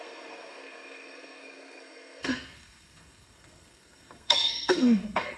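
Electric hand mixer running steadily with an even motor hum while beating egg whites, stopping about two and a half seconds in at a sharp knock. A few loud short knocks and clatters follow a couple of seconds later.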